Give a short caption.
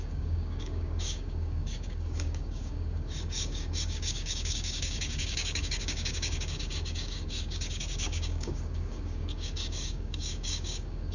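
Alcohol marker's felt nib rubbing across drawing paper in repeated shading strokes, in stretches with short pauses between, over a steady low hum.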